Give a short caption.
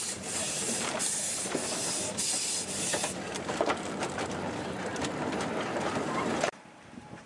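Small 15-inch gauge steam locomotive running with a train, its exhaust beats coming as a steady rhythm of pulses, over the clatter of carriage wheels on the rails, heard from a riding carriage.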